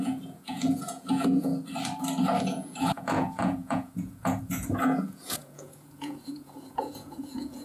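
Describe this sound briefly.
Metal air-compressor parts being handled and cleaned: clinks, scrapes and knocks of metal on metal.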